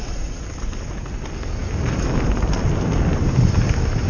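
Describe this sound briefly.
Mountain bike descending a dirt trail at speed: wind rushing over the microphone and tyres rolling over the dirt, with a few light clicks and rattles from the bike.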